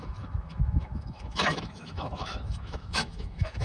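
Hand tools being handled: two sharp clacks, about one and a half seconds in and again a second and a half later, then a burst of rustling and scraping near the end, over a low wind rumble on the microphone.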